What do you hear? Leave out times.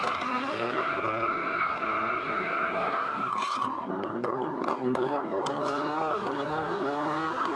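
Dodge V8 muscle car drifting: the tires squeal steadily while the engine revs rise and fall over and over under throttle.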